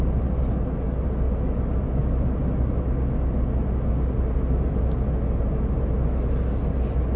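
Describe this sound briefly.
Steady low road and engine noise heard inside a moving car's cabin, with two short thumps.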